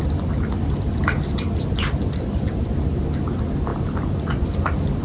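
Two Norwegian Forest Cats eating dry kibble from raised bowls: many small, irregular crunches and clicks of chewing over a steady low hum.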